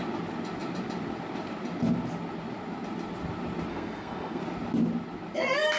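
Two thuds, about three seconds apart, of a plastic water bottle flipped and landing on the table, over a steady background hiss. Voices break in near the end.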